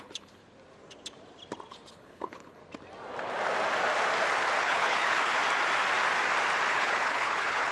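Tennis rally: a few sharp racket-on-ball hits, roughly one every half second or so, then stadium crowd applause rising about three seconds in and holding steady and loud.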